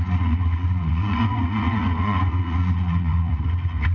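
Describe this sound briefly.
Toyota Corolla race car engine heard from inside the cabin under hard driving, with a heavy low rumble throughout.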